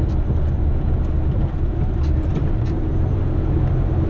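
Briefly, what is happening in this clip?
Heavy rigid truck heard from inside the cab while driving at highway speed: a steady engine drone under road and tyre noise.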